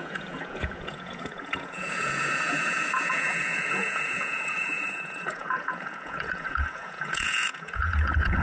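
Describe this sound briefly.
Scuba regulator breathing heard underwater.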